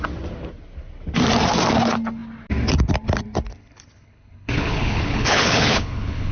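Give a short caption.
A car tyre rolling over and crushing objects in a string of short cuts.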